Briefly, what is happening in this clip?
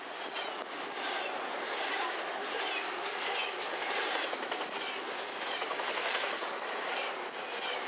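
Intermodal freight train's cars passing close by: a steady rolling noise of steel wheels on rail, broken throughout by the clickety-clack of wheels over rail joints.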